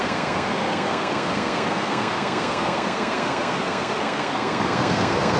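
Steady rushing of breath being blown onto a mesh smoke tray of smouldering wood dust to get it burning, swelling a little near the end.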